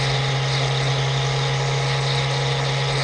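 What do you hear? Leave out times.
Suzuki GSX-R750 K5's inline-four engine running at a steady highway cruise, with wind rush.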